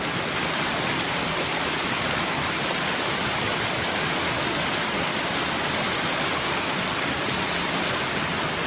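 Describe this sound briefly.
A shallow river rushing over rocks and small rapids, a steady rush of water.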